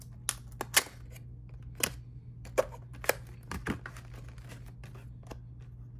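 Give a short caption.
Cardboard microphone packaging being handled and opened by hand: sharp taps and clicks of fingers on the box.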